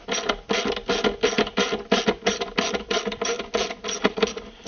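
Hand ratchet wrench with a 7/32-inch socket clicking steadily, about five clicks a second, as a bolt on a headlight housing is turned out.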